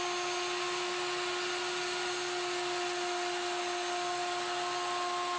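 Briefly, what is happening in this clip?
Wood router on a home-built CNC router running steadily, its 1/8-inch single-flute end mill milling the outline of a letter in MDF. It gives a steady whine at one pitch over a loud cutting hiss.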